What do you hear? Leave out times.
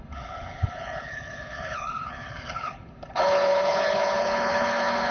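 Battery-powered handheld plastic-strapping tool working a strap around a bale.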